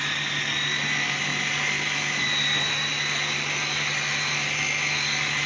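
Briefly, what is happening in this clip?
Handheld electric rotary polisher with a foam pad buffing a car headlight lens, its motor whining steadily with the pitch wavering up and down as it is pressed and moved.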